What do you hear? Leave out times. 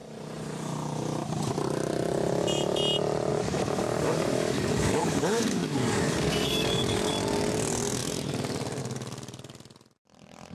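A column of motorcycles and quad bikes riding past, many engines running together with pitches rising and falling as they go by. The sound comes in several edited segments that fade out and back in; in one, about half way through, a single motorcycle with an aftermarket slip-on exhaust runs close up.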